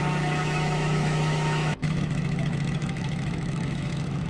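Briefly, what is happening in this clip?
Scale radial engine of a large RC Corsair model idling steadily with an even tone.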